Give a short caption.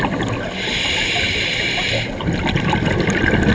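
A scuba diver breathing underwater through a regulator.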